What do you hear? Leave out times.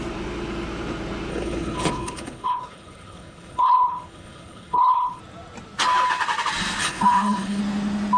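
Infiniti car warning chimes from several generations.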